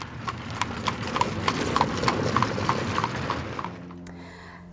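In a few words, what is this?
horse hooves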